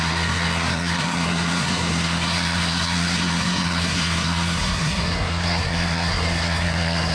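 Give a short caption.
Massey Ferguson 8470 Dyna-VT tractor's 8.4-litre SISU six-cylinder diesel running steadily under load while pulling a wide tine cultivator through stubble, a loud, even low drone.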